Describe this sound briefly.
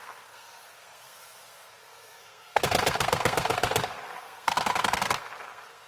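Machine guns on M1 Abrams tanks firing in bursts of rapid automatic fire, about eight bursts in all.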